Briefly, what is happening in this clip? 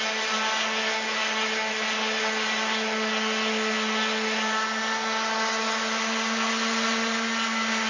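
Electric random orbital sander running steadily as it sands Azek cellular PVC trim with 120-grit paper: a constant motor hum whose pitch shifts only slightly.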